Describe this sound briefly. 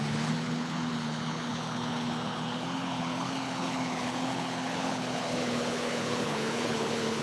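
Pro stock pulling tractor's turbocharged diesel running flat out as it drags the weight-transfer sled down the track.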